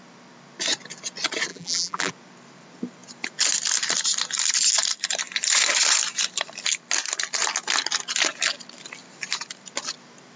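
Foil trading-card pack crinkling and being torn open by hand. Scattered crackles start about half a second in, the densest and loudest crinkling comes from about three to six seconds in, and it thins to lighter crinkles as the cards are pulled out.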